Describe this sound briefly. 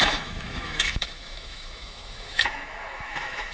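Skateboards on concrete: a series of sharp clacks and knocks as boards pop and land.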